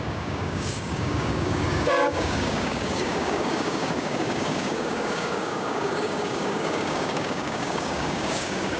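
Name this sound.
passenger train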